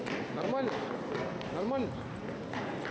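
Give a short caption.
Background chatter of many voices, with children calling out, in a large reverberant sports hall, and scattered thuds, likely footsteps on the court.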